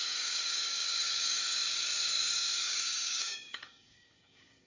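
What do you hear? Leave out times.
Milwaukee M18 cordless circular saw with a carbide blade cutting through a metal plate. A loud, steady, high-pitched whine and screech comes in two cuts.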